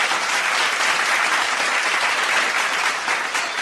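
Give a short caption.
Applause, a dense clapping of many hands.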